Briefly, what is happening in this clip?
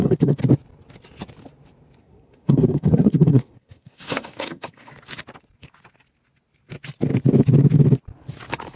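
Cut glitter cardstock being peeled off a sticky Cricut cutting mat and handled, in irregular bursts of scraping and rustling.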